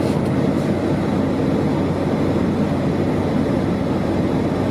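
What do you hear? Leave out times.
Boeing 757 cabin noise in flight: the steady drone of the Rolls-Royce RB211 engines and rushing airflow, heard from a window seat.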